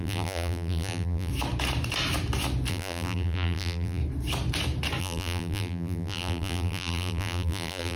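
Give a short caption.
A short deck of playing cards being shuffled by hand as a steady patter of soft card clicks, with cards dealt one at a time onto a cloth mat. A few louder snaps stand out along the way.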